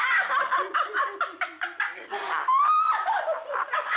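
A man and a woman laughing hard together in quick, loud bursts, with one high rising-and-falling laugh about three seconds in.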